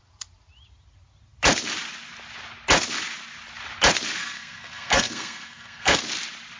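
AR-15 rifle fired five times in semi-automatic, roughly one shot a second, the spacing tightening slightly toward the end. Each shot is a sharp crack followed by a short fading echo.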